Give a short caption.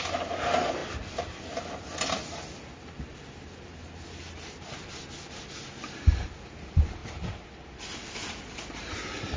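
Clorox disinfecting wipe being rubbed back and forth over a surface.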